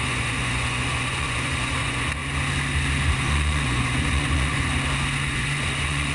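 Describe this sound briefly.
Formule Renault 2.0 race car's 2-litre four-cylinder engine heard from the cockpit with wind on the microphone.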